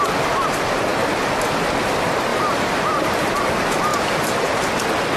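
Rushing river water, a steady even noise, with a few faint short chirps over it.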